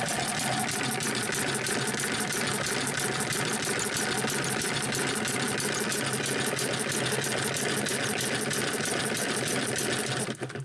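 Model Eachine ET1 M90 hit-and-miss gas engine running with a rapid, even clatter of firing strokes while belt-driving a 12-volt DC motor used as a generator. It stops about ten seconds in.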